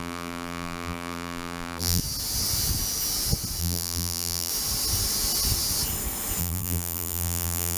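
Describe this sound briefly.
Ultrasonic cleaning bath running: a steady high hiss from cavitation in the cleaning liquid over a low electrical hum.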